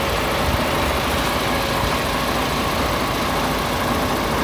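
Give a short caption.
A DAF CF440's Paccar 440 bhp Euro 6 diesel engine idling steadily.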